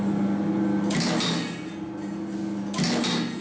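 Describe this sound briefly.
2-ton roller clutch crimping press running with a steady motor hum.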